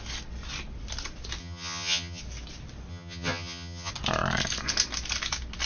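Pokémon card blister pack being torn open: cardboard and plastic packaging crinkling and tearing in a series of short, irregular crackles, with a longer rustle about four seconds in.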